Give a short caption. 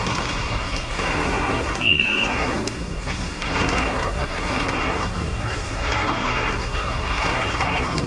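Downhill mountain bike ridden fast down a rough dirt race track: a steady rush of wind on the camera microphone over the rattle of tyres and bike on the ground.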